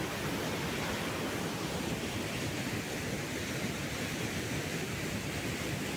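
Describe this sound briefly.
Waterfall rushing, a loud steady wash of noise.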